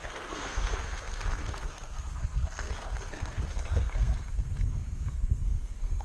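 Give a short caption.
Kayak paddle strokes dipping and splashing in calm river water, with drips off the blade, over a low rumble of wind on the microphone.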